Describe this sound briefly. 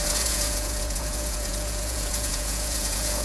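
Vacuum running steadily, air hissing through its corrugated hose as the nozzle sucks hay dust off wooden floorboards, over a steady motor whine and low hum.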